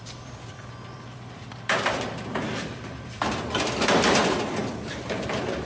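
Metal baking trays clattering and rattling against one another as a stack of them is handled. About two seconds in comes one sudden clatter, and about a second and a half later a longer run of metallic knocks and rattles.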